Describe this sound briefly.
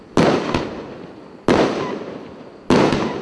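A 36-shot 2-inch fireworks cake of brocade shells with rings firing in sequence.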